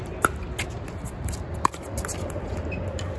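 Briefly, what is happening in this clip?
Pickleball rally.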